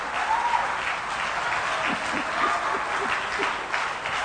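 Congregation applauding, a dense patter of many hands clapping, with a few voices calling out over it.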